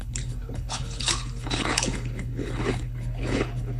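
A person chewing a mouthful of wavy potato chips: a run of irregular crisp crunches, several a second.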